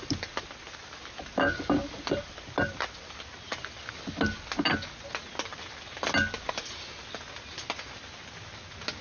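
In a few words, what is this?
camshaft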